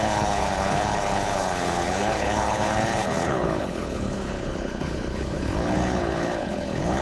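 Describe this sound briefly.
Large two-stroke chainsaw running at full throttle, ripping lengthwise along a big log to cut planks.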